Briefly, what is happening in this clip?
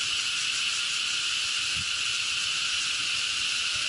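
Steady, unbroken high-pitched buzzing drone of an insect chorus such as cicadas, with a fine rapid pulse and no change in level throughout.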